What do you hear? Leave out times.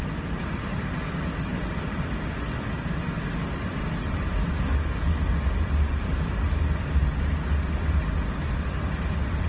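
Cabin noise of an Airbus A380 taxiing, heard from a window seat over the wing: its Rolls-Royce Trent 900 engines running with a steady low rumble from the rolling aircraft.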